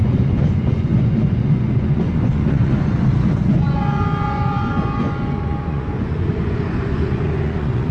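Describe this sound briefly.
Argo Wilis passenger carriages rolling past on the rails, a dense low rumble that slowly fades as the train draws away.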